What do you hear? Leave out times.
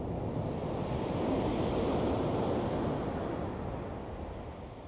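Wind rumbling on the microphone.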